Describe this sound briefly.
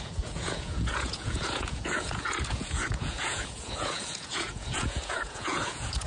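Dog playing tug-of-war on a rope toy: short, irregular dog noises mixed with tugging and rustling sounds.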